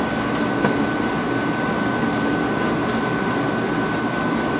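Steady whooshing of a running shop fan with a thin, constant high whine through it.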